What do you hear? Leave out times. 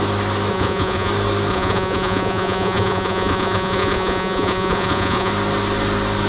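Front-loading washing machine on a 60 °C cottons wash, its drum motor running with a steady hum as the wet laundry tumbles.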